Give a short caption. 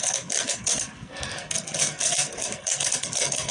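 A 3x3 speed cube's plastic layers being turned quickly by hand, making a rapid, irregular run of clicks and clacks.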